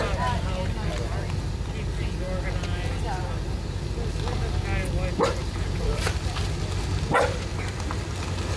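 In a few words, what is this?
dog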